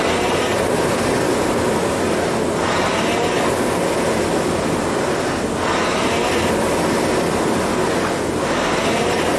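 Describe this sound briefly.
Concept2 air-resistance rowing machine's fan flywheel whooshing.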